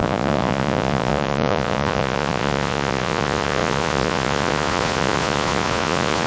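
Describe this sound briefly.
Mountain stream rushing over rocks in shallow rapids: a steady, even rush of water.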